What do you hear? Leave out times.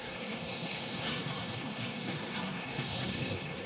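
A4 paper production line machinery running.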